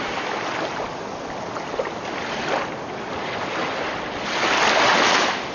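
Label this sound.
ocean waves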